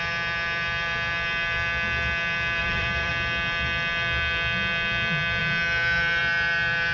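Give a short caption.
Small handheld nebulizer running steadily, giving a continuous electric hum and whine as it puts out mist.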